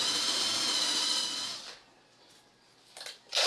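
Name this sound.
drill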